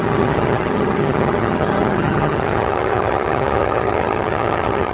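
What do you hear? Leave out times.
Steady engine hum of street traffic holding one low pitch throughout.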